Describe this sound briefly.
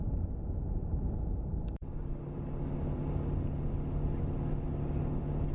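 Loud, steady low rumble of a road vehicle heard from inside the cabin while driving on a snow-covered road.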